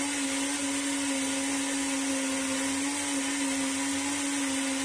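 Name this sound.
blender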